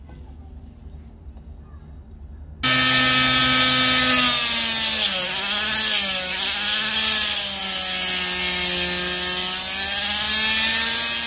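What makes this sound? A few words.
rotary tool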